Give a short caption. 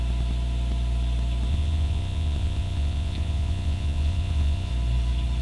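Steady electrical hum with a constant hiss and a few faint steady whining tones, unchanging throughout.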